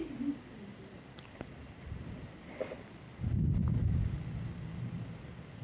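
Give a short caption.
A cricket trilling steadily in the background, a continuous high, finely pulsing note.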